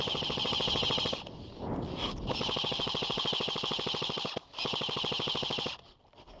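Airsoft rifle firing on full auto in three long bursts of rapid, evenly spaced shots with a steady high whine, the second two split only by a brief break.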